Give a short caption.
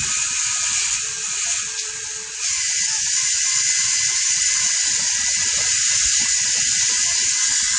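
Electric motors and plastic gearing of a Lego Technic RC crane running steadily, a thin whine over a hiss, as the boom telescopes out.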